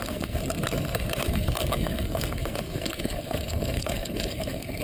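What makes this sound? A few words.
camera handling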